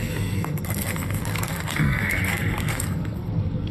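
Hands handling board-game components: soft rustling with scattered small clicks as cards and cardboard tokens are moved and picked up.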